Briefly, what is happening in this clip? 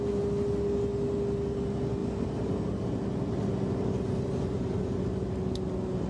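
Interior running noise of a British Rail Class 172 diesel multiple unit on the move: a steady underfloor diesel engine and transmission drone with wheel and rail rumble.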